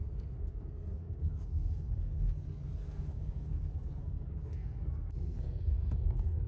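Steady low rumble of a car on the move: engine and road noise, with a faint steady hum over it.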